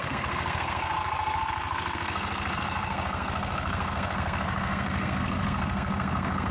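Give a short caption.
Single-cylinder diesel engine of a two-wheel hand tractor running steadily as it drags a leveling implement through wet paddy mud.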